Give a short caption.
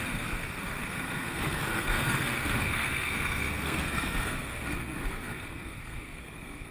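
Wind rushing over a helmet-mounted camera's microphone, with a Honda VFR800 VTEC's V4 engine running underneath as the motorcycle rides in traffic.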